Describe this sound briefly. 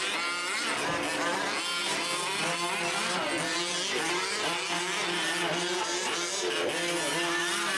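Several 1/5-scale gas RC trucks racing, their small two-stroke engines revving up and down over one another in a constant rise and fall of pitch.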